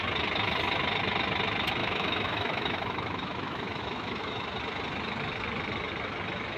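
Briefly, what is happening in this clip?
Scania P410 tractor unit's diesel engine idling steadily with a low clatter.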